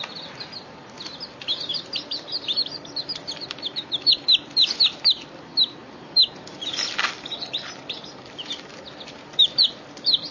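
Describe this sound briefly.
Young chicks peeping: a steady stream of short, high-pitched peeps, several birds at once, with a few brief scratchy rustles.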